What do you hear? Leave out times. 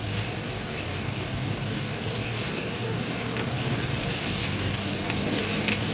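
Heard from inside a moving car in heavy rain: a steady hiss of rain and wet tyres on a flooded road over the low hum of the car.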